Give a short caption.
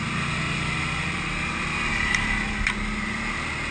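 Can-Am Outlander ATV engine running under way, its pitch rising and falling with the throttle.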